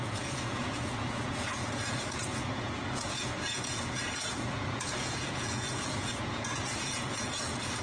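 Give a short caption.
Raw glutinous rice being dry-roasted in a wok, stirred and turned with a spatula: a continuous scraping rustle of grains sliding and ticking against the pan, dense with small clicks, over a steady low hum. This is the toasting stage of making khao khua, roasted rice powder.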